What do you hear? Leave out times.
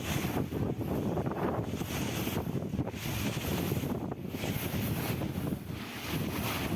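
Wind buffeting the microphone from a moving boat, over the steady rush of sea water.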